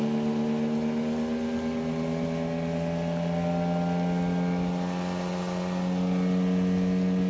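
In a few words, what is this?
outboard motor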